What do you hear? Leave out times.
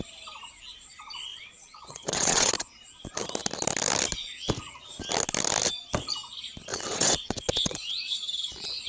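A small metal trowel scraping and scooping dry cement powder into a small plastic bucket, and the powder being tipped into a miniature mixer drum.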